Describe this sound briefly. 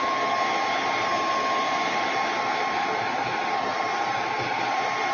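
Handheld blow dryer running steadily, a steady whine over rushing air, drying fresh craft paint.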